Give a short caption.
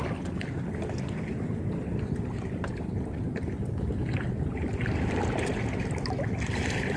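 A steady low rumble of wind on the microphone at the water's edge, with a few light clicks.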